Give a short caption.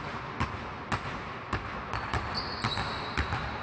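Two basketballs dribbled at once on a gym floor.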